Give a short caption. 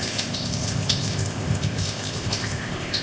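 Tap water running into a sink and splashing over a wet kitten held under the stream, faint, with small irregular splashes and a steady low hum underneath.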